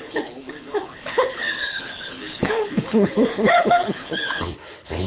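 A person laughing in short, broken fits, with a sudden burst of noise near the end.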